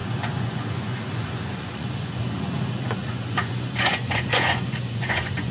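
Steel wire rope of a Badland 12,000 lb winch being pulled by hand out through its roller fairlead, with a run of metallic clicks and rattles about three and a half to five and a half seconds in. A steady low hum runs underneath.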